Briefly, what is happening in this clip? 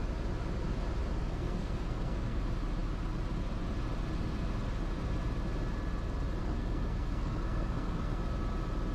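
Airbus H130 helicopter in flight, heard from inside the cabin: a loud, steady drone of the main rotor and turbine.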